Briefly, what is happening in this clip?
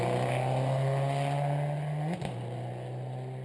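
Rally car engine revving hard out of sight, its pitch climbing and falling as the driver accelerates and lifts through the stage's bends.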